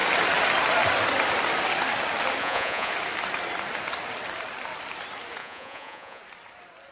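Congregation applauding, a dense patter of claps fading out steadily.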